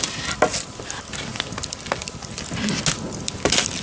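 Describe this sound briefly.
Wood campfire crackling, with sharp irregular pops from the burning logs.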